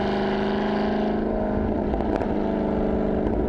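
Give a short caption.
Dodge Charger Hellcat's supercharged 6.2-litre Hemi V8 through a Corsa Xtreme exhaust, heard right at the tailpipe while cruising at a steady engine speed.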